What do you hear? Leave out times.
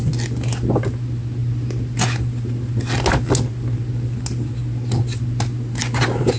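Pages of a thick paperback coloring book being turned by hand: faint paper flicks and rustles.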